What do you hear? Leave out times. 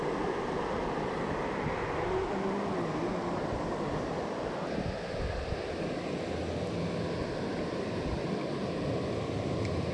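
Steady rush of flowing creek water running over rocks and riffles.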